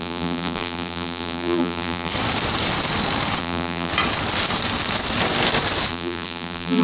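Meat sizzling on a round Korean barbecue grill pan: a steady crackling hiss, with a few short hummed murmurs from people eating.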